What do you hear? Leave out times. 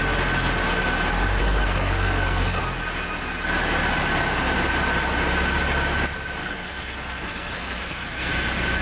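Large vertical band saw running with a steady high whine and a low rumble as it cuts through timber.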